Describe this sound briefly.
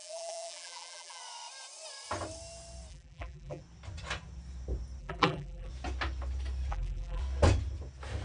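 Table saw running while a 2x4 is ripped into strips, its high whine dipping and recovering in pitch.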